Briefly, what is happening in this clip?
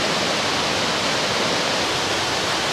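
Rushing water of a mountain stream.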